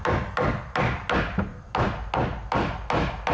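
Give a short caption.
Hammer driving nails into wooden floorboards.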